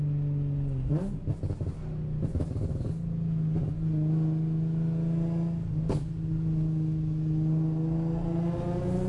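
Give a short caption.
Infiniti G37's 3.7-litre V6, heard from inside the cabin, pulling through the gears: the engine note climbs, drops back at each shift, and holds fairly steady while cruising. A few times, where the note breaks off on lifting, there are short sharp exhaust crackles.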